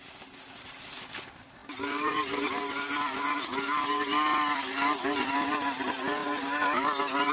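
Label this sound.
brush cutter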